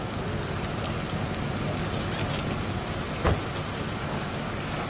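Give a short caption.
Steady noise of slow-moving convoy vehicles and a roadside crowd.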